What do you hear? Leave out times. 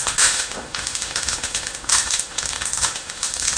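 Small clear plastic bag crinkling and rustling as a packet of string is handled and opened.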